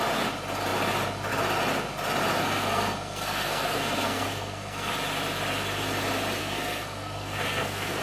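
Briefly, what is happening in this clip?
Wood lathe motor running steadily while a hand-held turning tool cuts a spinning wooden spindle, the rough cutting noise coming and going in short, irregular strokes.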